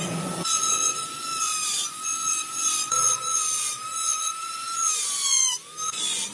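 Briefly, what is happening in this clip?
Handheld electric die grinder with a carving burr running at high speed, a steady high whine that sags and wavers as the burr bites into the wood, over the rasp of wood being cut away.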